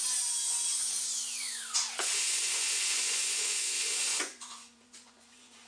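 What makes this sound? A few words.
welder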